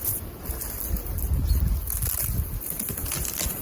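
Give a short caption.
Crinkling and crackling of a foil-bubble insulation sheet being handled and peeled back off the top of a beehive.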